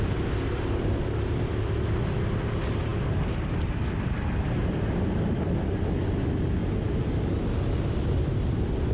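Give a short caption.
Sodi RT8 kart's engine under way, its revs rising on the straights and dropping into the corners again and again, over steady wind and road rumble.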